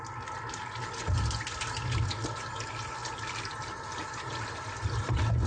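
Tap water running and splashing into a sink, with a patter of drops, as a vacuum cleaner part is rinsed under it. A few dull knocks come in between.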